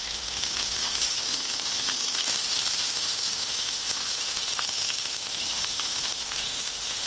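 Pork tomahawk chops searing on a large cast-iron pot-lid griddle: a steady sizzle of frying fat with fine crackles and pops.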